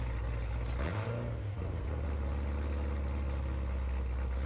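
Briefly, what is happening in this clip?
Supercharged 6.2-litre LT4 V8 of a 2016 Corvette Z06, built by LMR to stage 2 with an upgraded cam, ported blower and long-tube headers. It fires up and settles into a steady deep idle through the exhaust.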